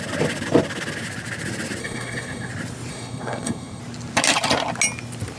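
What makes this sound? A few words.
clink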